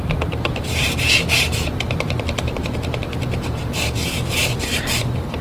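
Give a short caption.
A 3D-printed plastic jig collar rubbing and rasping as it is slid and twisted on a steel bar. There are three bouts of fast scratchy ticking.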